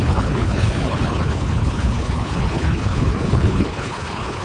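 Wind buffeting the microphone on an open boat deck, an uneven low rumble over the wash of the sea.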